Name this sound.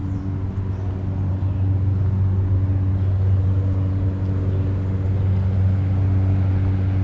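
motor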